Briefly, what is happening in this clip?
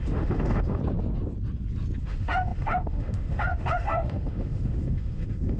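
A dog barking.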